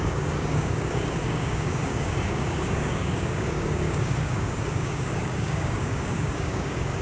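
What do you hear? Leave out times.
Steady outdoor background rumble.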